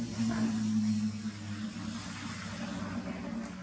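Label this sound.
engine hum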